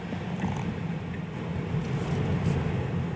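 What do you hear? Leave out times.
Steady low road and tyre rumble inside the cabin of a Tesla Model 3 as it speeds up under throttle.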